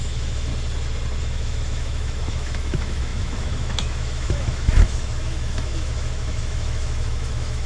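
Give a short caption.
Steady low machinery drone aboard a sailboat.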